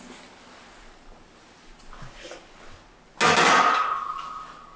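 A metal baking tray set down on a worktop with a sharp clatter about three and a half seconds in, then ringing on with a clear metallic tone that fades slowly. Faint handling knocks come before it.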